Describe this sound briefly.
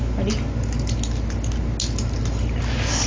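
Scattered small plastic clicks and rattles of Lego parts being handled and fitted together.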